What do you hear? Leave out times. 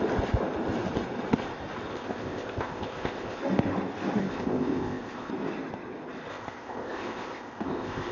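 Cavers moving through a wet, narrow cave passage: footsteps and sloshing water, with scattered knocks and clicks of gear against rock.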